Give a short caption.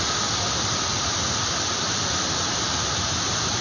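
Floodwater pouring down a dam spillway in full flow and churning into the river below: a steady, loud rush of water.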